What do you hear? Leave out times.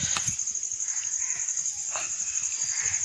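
Crows cawing several times over a steady high insect drone, with soft low pats and thumps as pearl millet dough is patted between the hands and pressed flat onto a hot iron griddle.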